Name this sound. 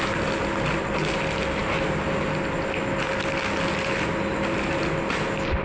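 plastic packaging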